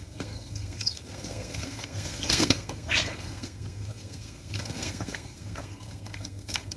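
Helmeted guineafowl moving about and pecking at a plastic-bottle seed feeder: scattered rustles and light taps, with a louder scuffle about two seconds in and a cluster of taps near the end. A brief high chirp comes about half a second in, over a steady low hum.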